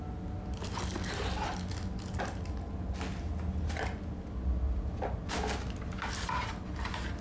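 Small cardboard box turned over and opened by hand: scattered light taps, clicks and scrapes of cardboard.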